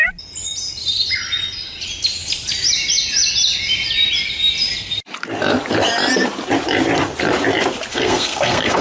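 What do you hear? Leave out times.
A series of different animal calls, one after another. It opens with a short low call.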